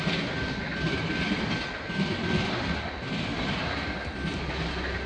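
Manifest freight train's cars rolling along the track: a steady rumble with wheel clatter on the rails and a faint steady high tone.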